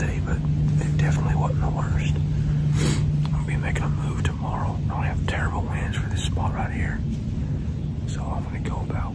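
A man whispering in short hushed phrases, with a steady low hum underneath.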